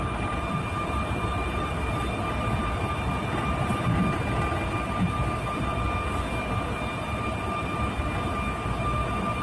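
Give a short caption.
Inside a moving electric suburban train: the steady running rumble of the wheels on the track, with a constant high whine and a few brief knocks.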